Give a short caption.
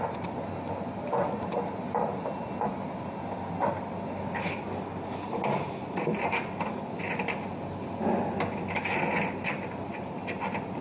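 Scattered clicks, taps and rattles of round cable connectors being handled and plugged into sockets on a stainless-steel induction sealer.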